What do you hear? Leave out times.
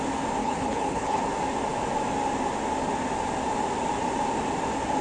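Interior running noise of a Siemens C651 metro train car travelling between stations: a steady rumble of wheels on rails with a constant whine.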